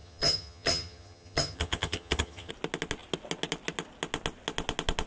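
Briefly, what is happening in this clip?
Hand hammer forging a heated steel rebar on a sledgehammer head used as an anvil. A few single blows, the first with a short metallic ring.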